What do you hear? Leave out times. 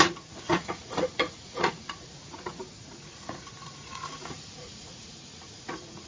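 An ice cube melting in a hot nonstick frying pan.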